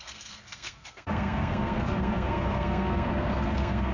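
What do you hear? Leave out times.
Cabin noise inside a moving express coach: a loud, steady low rumble of engine and road.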